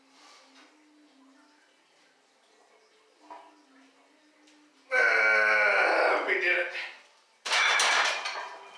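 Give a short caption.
A weightlifter pushing through a heavy barbell bench-press set: faint breaths over the first reps.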